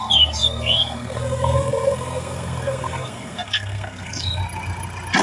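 JCB backhoe loader's diesel engine running steadily as the machine works, with a few short high squeaks near the start and again later. A loud clatter comes near the end.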